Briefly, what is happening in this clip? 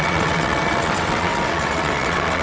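Rotary snowplow's diesel engine running steadily as its blower throws snow, slowly growing louder.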